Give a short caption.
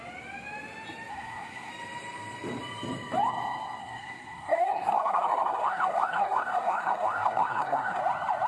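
Fire-service siren.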